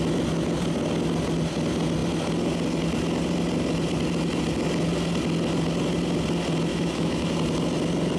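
2003 Yamaha WR450F's single-cylinder four-stroke engine running steadily at idle on the stationary bike. The sound cuts off shortly before the end.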